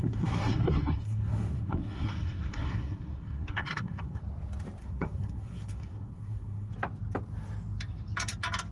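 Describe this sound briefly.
Scattered sharp metallic clinks and knocks of hand tools and parts being handled under a car during clutch work. Some come singly and some in quick clusters.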